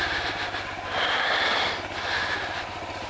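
Royal Enfield Himalayan's single-cylinder engine running at low revs on a muddy off-road track, with a rushing swell of noise about one and a half seconds in.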